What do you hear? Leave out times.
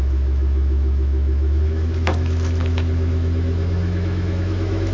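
Work truck's engine running under load as it pulls forward on a chain to tear a shrub out by its roots.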